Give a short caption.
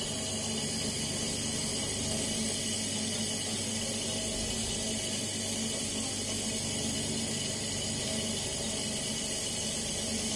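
Electric kharra mixing machine running steadily, its motor spinning the granular areca-nut mix around inside the steel drum with an even hum.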